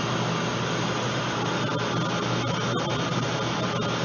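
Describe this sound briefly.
Computerized circular sock knitting machine running steadily, knitting the sole of a sock after the heel: an even whirring mechanical noise over a low hum.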